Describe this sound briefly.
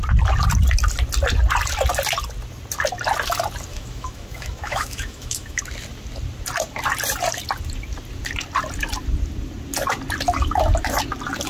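Water splashing and dripping in a plastic tub as a puppy is washed by hand: scattered small splashes and trickles, none regular.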